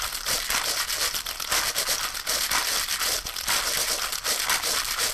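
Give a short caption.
Dense, steady crackling and rustling, made up of many small rapid clicks.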